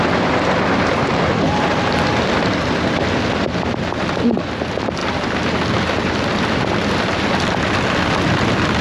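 Steady heavy rain during a thunderstorm, with many sharp ticks of drops striking close by, most of them about three and a half to four and a half seconds in.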